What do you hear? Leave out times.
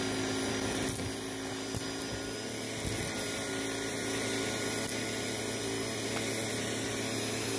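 Vacuum cleaner running steadily through a hose nozzle.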